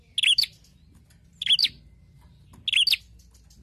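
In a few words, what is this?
prinia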